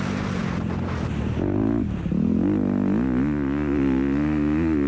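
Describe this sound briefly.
Honda CRF250R motocross bike engine racing at close range.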